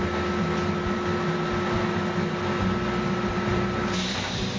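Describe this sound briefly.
Unipress shirt pressing unit running its cycle: a loud, steady rush of blown air.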